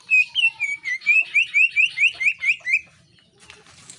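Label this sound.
songbird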